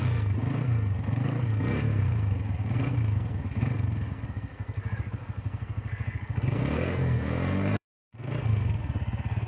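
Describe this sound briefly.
Kick-start Honda CG125's air-cooled single-cylinder four-stroke engine idling, blipped up and back down several times.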